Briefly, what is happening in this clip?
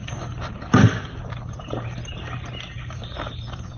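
Great Pyrenees–Anatolian shepherd puppies eating dry kibble from a plastic tray: a steady patter of small crunches and clicks of kibble.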